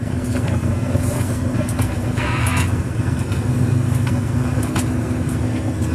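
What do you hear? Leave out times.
Peterbilt dump truck's diesel engine running steadily at low speed, heard from inside the cab as a low drone.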